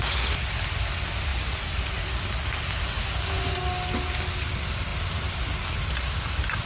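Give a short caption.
Chicken pieces sizzling as they fry in hot oil in an earthenware pan, stirred with a wooden spatula.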